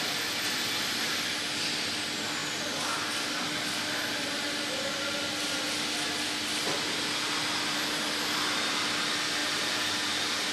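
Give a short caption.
Steady mechanical hum and noise of a running CNC machine, with one steady low tone running under it.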